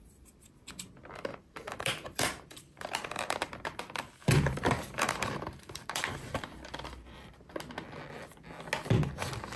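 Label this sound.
plastic wrap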